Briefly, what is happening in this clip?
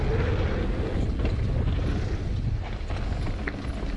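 Downhill mountain bike descending at speed: tyre roll and rattle of the bike over the trail under steady wind noise on the microphone, with a few sharp knocks from bumps.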